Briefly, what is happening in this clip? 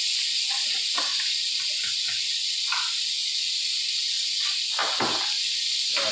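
Butter sizzling as it melts in a smoking-hot wok: a steady high hiss with a few scattered small ticks and knocks.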